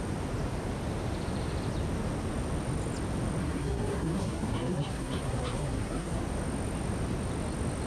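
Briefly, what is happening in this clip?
Outdoor pond-side ambience: a steady low rumbling noise on the microphone and a thin, steady high-pitched whine.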